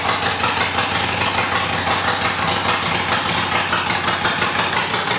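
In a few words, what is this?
motorcycle engine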